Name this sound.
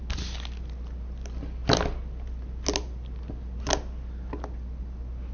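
slime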